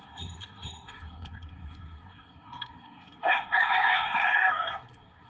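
A rooster crows once, a loud call lasting about a second and a half that starts about three and a half seconds in and drops in pitch at its end.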